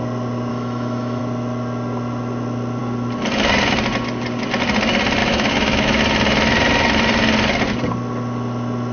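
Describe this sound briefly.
Sewing machine stitching in runs.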